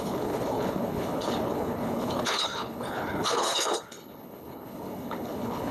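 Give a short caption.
Metal dumbbells clanking and clinking as they are set down and picked up. It comes as a string of sharp metallic knocks in a few clusters, each a quick pair or triple of hits.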